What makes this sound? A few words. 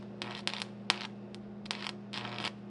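arc welder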